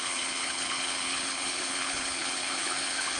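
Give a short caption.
Electrolux Ultramix/Pro ESTM 6400 hand mixer running steadily, its twin wire whisks beating eggs and milk in a ceramic bowl: a constant motor whine.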